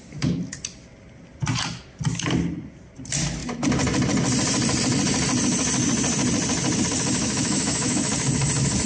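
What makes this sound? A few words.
sewing machine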